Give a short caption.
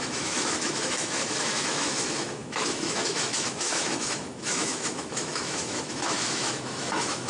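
Paper lamp pieces rustling and crinkling as hands bend and slot interlocking paper pieces together, with frequent irregular crackles and taps.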